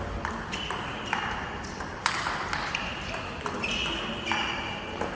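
Table tennis rally: the ball clicks off the rackets and the table in a quick, uneven back-and-forth, about a dozen sharp hits, each with a brief ring. The hits are faint over low hall background noise.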